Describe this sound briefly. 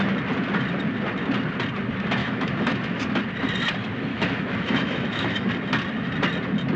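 Moving train: a steady running rumble with the wheels clattering over the rails.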